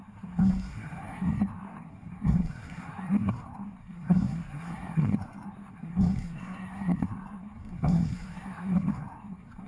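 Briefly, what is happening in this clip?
Quad sculling boat being rowed.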